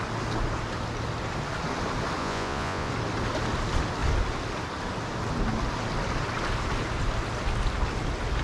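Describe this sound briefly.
Sea waves breaking and washing on the shore in a continuous rush, with wind buffeting the microphone.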